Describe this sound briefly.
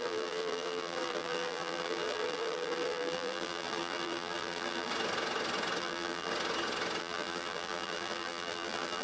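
Diesel engine of a Caterpillar 426 backhoe running under load while it moves and sets a roughly 3,700-pound concrete block hung from its front loader bucket. A whining tone comes and goes several times over the steady engine note.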